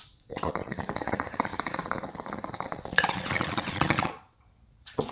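A lighter clicks, then a glass bong bubbles in a fast, crackling stream for about four seconds as a hit is drawn through the water. The sound changes near the end and then stops abruptly.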